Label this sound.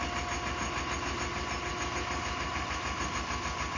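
boat engine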